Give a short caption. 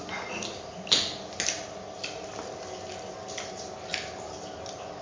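Close-up eating sounds of fried tempeh being chewed: a scattered run of sharp, crisp crunches and mouth clicks.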